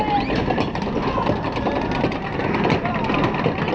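Log flume ride running through a dark tunnel: a loud, steady rumble with a rapid clatter of small clicks, and indistinct voice-like sounds and brief chirps over it.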